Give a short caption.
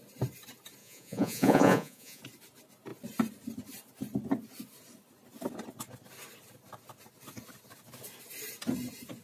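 Wooden knocks, clicks and rubbing as a plywood jig and workpiece are handled and shifted on a wooden drill-press stand between hole-saw cuts.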